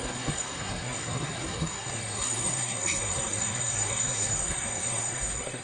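Steady mechanical running noise of shop machinery, with a thin high-pitched whine over it.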